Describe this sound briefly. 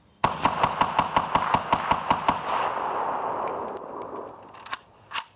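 AK-47-pattern rifle (Century Arms C39, 7.62×39mm) firing through its muzzle brake.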